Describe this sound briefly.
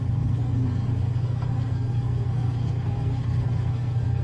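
A steady low mechanical hum, like a motor or appliance running, under a spatula stirring chicken adobo in a nonstick wok.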